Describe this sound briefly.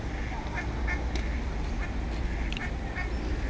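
Ducks quacking on the river, a string of short separate calls, over a steady low rumble.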